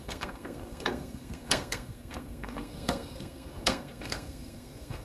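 Brass-finished door knob being turned and worked by hand, its latch and spindle clicking at irregular moments, with the sharpest click near the end.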